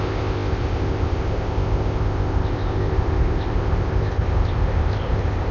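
Steady low rumbling outdoor background noise on a handheld phone microphone while walking, with a faint steady hum and a few faint high ticks near the end.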